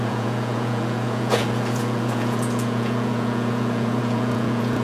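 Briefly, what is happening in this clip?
Microwave oven running with a steady electrical hum, while a touch-tone telephone burns inside.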